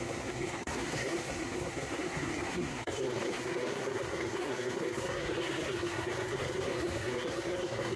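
A steady low mechanical hum with a faint held tone, unchanging throughout.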